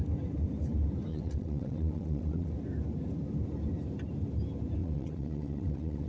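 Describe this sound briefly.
Jet airliner cabin noise at a window seat over the wing: a steady deep rumble of engines and airflow, with a few faint clicks.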